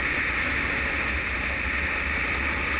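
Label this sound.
motorcycle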